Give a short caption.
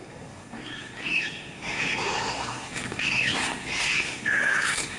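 Goat bleating.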